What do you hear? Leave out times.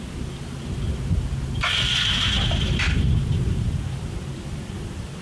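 Level-crossing barrier drive humming steadily at a low pitch as the boom arm rises, with no bell.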